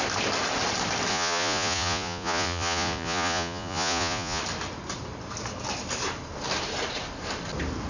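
A clear plastic bag rustling and crinkling in irregular bursts as it is handled, busiest in the first half and quieter later.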